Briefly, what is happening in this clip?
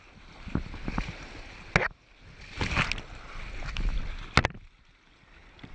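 Whitewater rushing around a kayak, with splashing paddle strokes. About four sharp knocks of water and paddle against the boat stand out.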